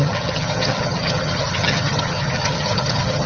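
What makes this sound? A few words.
machine hum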